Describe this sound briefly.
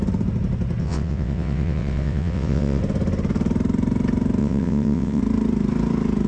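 Side-by-side UTV engine running under light throttle.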